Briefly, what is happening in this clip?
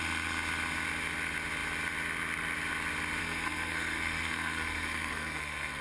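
Paramotor engine and propeller running steadily at cruise, loud and close.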